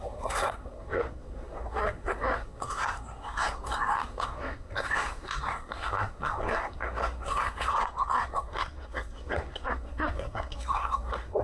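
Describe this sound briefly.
Biting and chewing of frozen milky ice: a steady run of crisp crunches.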